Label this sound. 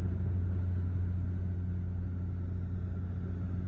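turboprop airliner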